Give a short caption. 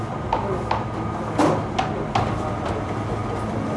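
Bakery workshop noise: a steady machine hum with a few sharp knocks and clatters at irregular intervals.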